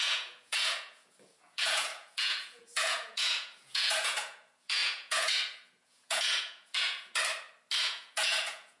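Training sticks clacking together as partners trade double-stick strikes. It is a steady run of sharp clacks, about two a second, each with a short ring.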